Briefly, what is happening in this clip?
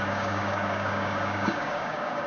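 Metal lathe running, with a steady electric-motor hum under the whir of the spindle and gearing.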